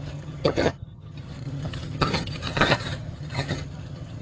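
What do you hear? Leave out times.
Scattered clacks and knocks of concrete roof tiles being handled and set down, with footsteps on the tiles, over a faint steady low hum.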